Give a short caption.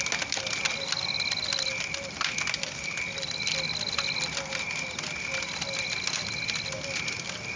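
Wood fire crackling with frequent sharp pops, over a looped night-forest soundscape.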